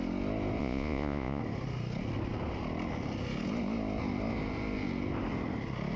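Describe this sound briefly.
Dirt bike engine revving up and falling back again and again as it is ridden along a rough dirt trail.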